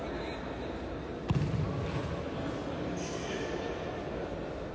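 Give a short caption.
Futsal ball kicked and bouncing on a hard indoor court.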